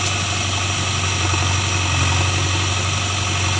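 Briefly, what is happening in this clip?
Diesel engines of a JCB 3DX backhoe loader and a tractor running steadily while the backhoe works its arm to load mud, with the level swelling and easing a little.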